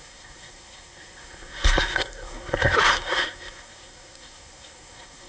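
Close handling noise: a sudden knock and rustle about one and a half seconds in, then a longer burst of rustling about a second later.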